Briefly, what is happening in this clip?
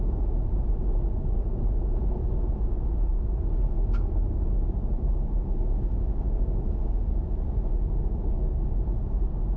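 Car driving along a gravel road, heard from inside the cabin: a steady low rumble of tyres on the gravel and the engine, with a few faint ticks.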